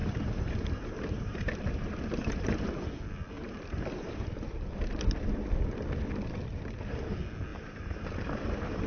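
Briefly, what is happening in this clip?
Mountain bike riding fast down a dirt singletrack: wind rushing over the camera microphone over a steady rumble of knobby tyres on packed dirt, with the bike rattling.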